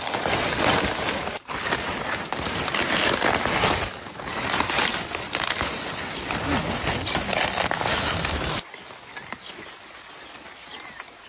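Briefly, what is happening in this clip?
Crisp, crinkly rustling and crackling of Napa cabbage leaves as plants are pulled and handled, full of small sharp snaps.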